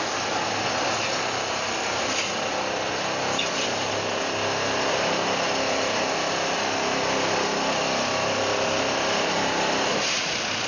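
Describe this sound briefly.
Plasser & Theurer Unimat track tamping machine at work: its engine and hydraulics run while the vibrating tamping tines work into the ballast to pack it under the sleepers, a loud, steady mechanical din.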